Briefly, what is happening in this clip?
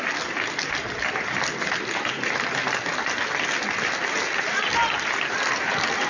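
Theatre audience applauding steadily, the dense clapping of a full house.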